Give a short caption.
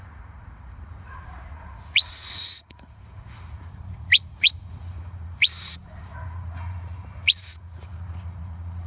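A shepherd's whistle commands to a working sheepdog: a series of short, sharp, rising whistles.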